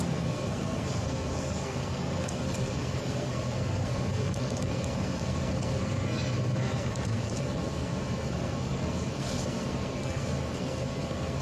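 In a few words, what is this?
background noise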